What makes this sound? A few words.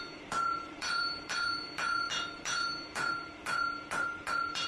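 hammer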